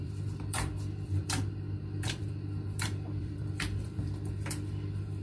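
Clear slime being pressed and poked with fingertips, giving sharp little pops about every three-quarters of a second, seven in all, over a faint steady hum.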